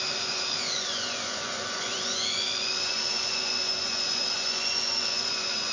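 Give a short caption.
An electric drywall sander with a vacuum attached to its dust port runs steadily.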